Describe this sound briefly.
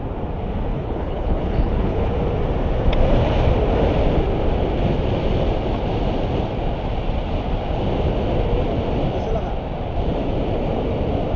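Wind rushing over an action camera's microphone on a tandem paraglider in flight.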